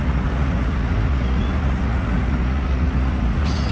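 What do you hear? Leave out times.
Farm machinery diesel engine running in a steady, deep drone, from a JCB telehandler and feeder mixer wagon at work.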